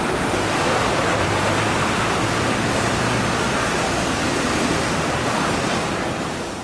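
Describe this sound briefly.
Busy city street ambience: a steady wash of traffic noise with a low engine hum underneath.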